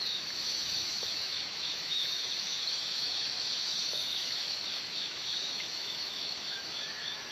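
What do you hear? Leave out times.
Crickets chirping steadily in an even, pulsing rhythm over a soft, steady background hiss.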